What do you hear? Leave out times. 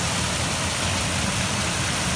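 Creek water pouring over a low curved weir and splashing into the churning pool below: a steady rushing of water.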